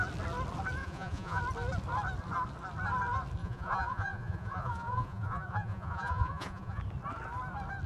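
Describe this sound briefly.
A flock of geese honking over and over, first in an even run of calls.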